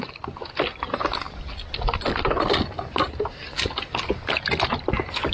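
Quick irregular clicks and light taps as a small oblada (saddled seabream) is handled and unhooked by hand on a paddleboard deck, the hook deeply swallowed.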